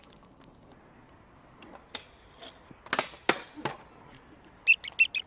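A pea whistle blown in a quick run of short, sharp blasts, then one longer, loud blast near the end. A little earlier come a few sharp knocks of a scooter's wheels and deck hitting concrete.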